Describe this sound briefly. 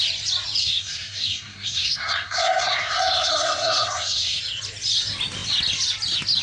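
Many small birds chirping, a constant dense chatter of short high notes.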